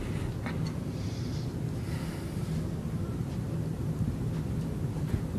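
Steady low rumble of background room noise, with no speech.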